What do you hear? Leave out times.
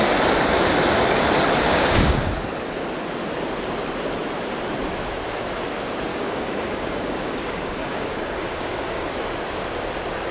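Steady rushing of a river current, a continuous wash of water.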